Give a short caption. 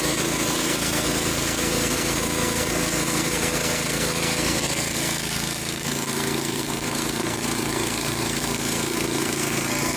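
The small gasoline engine of a Hud-son walk-along portable bandsaw mill running steadily while the band blade is fed slowly through a fir log.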